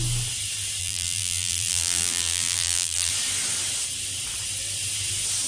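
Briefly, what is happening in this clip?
Neiko 31207A mini HVLP gravity-feed spray gun hissing steadily as it sprays base coat, its air set at about 27 psi with the fan opened all the way.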